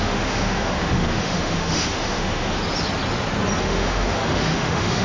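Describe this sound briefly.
Steady outdoor background noise with a low rumble, over which small birds chirp briefly again and again.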